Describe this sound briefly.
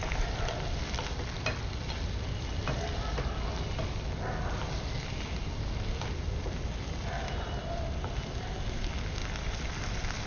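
Boiled peas frying in a little oil and their leftover cooking water in a non-stick kadai, sizzling steadily. A wooden spatula stirs them, with scattered clicks and scrapes against the pan.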